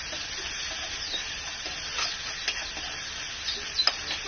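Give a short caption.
Curry masala frying in oil in a metal kadai over a wood fire, sizzling steadily while a metal ladle stirs it, with frequent small scrapes and taps of the ladle on the pan.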